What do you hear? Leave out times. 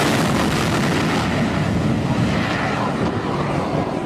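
F/A-18 Hornet fighter jet's engines at full power in afterburner during a catapult launch from an aircraft carrier deck.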